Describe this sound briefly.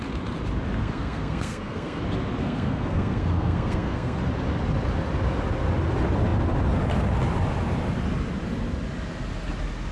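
Road traffic: motor vehicles passing.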